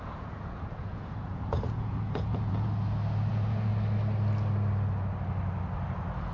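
A boat motor humming steadily, rising in level about one and a half seconds in and easing off near the end, with a few sharp clicks over it.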